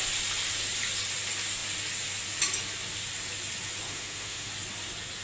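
Bean and potato curry sizzling in its separated oil in a steel kadai just after the gas is turned off, a steady hiss slowly dying down. There is a light tap about two and a half seconds in and a sharper knock near the end.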